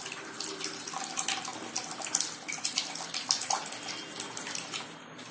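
Water poured from a plastic jug through a plastic funnel into a plastic bottle: a steady trickle with many small irregular splashes.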